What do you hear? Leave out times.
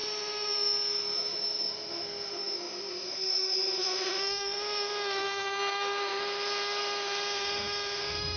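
Small quadcopter's four brushless motors (Sunnysky 2212 1400kv) spinning cut-down 5x4.5 propellers in flight: a buzzing whine whose pitch rises and falls again and again with the throttle.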